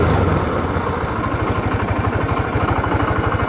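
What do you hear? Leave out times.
Honda CB125F's air-cooled single-cylinder engine pulling up through the gears to about 30 mph, with wind rush on the microphone.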